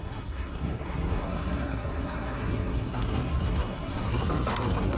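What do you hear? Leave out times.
Wind rushing over a handlebar-mounted camera microphone, together with a mountain bike's knobby Maxxis tires rolling over a dirt trail and the bike rattling.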